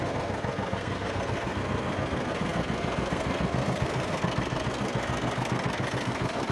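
1949 John Deere BW's two-cylinder engine running steadily, a fast even beat of firing pulses, the engine running well.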